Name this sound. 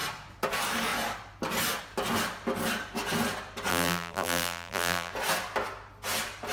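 paint scraper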